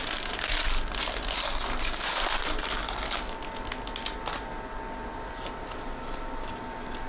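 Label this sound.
foil wrapper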